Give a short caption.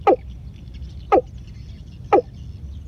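Watercock calling.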